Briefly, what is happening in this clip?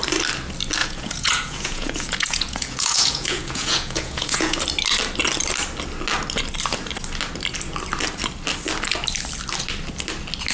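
Close-miked eating of Magnum ice cream bars: the chocolate shell cracks in many sharp, irregular crackles, with chewing and wet mouth sounds in between.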